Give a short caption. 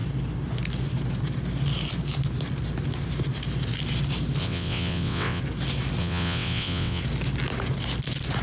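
Red cloth and thread being handled and wrapped by hand, making soft fabric rustles and scattered small clicks and snaps, over a steady low hum.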